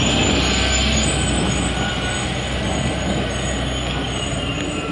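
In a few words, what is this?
bus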